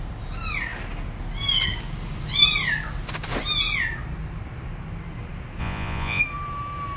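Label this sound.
kitten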